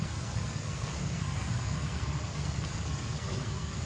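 Steady low rumble with an even hiss over it. No monkey calls and no distinct knocks are heard.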